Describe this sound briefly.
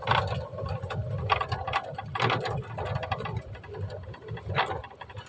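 A steady mechanical hum, like a small engine or motor running, with a few scattered knocks.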